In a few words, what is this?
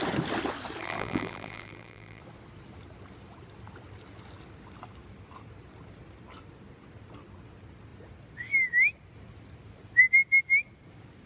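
dog splashing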